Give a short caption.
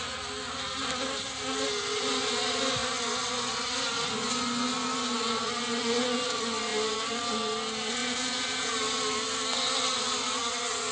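Honeybee colony buzzing at an opened hive: a steady hum of many wingbeats that wavers slightly in pitch.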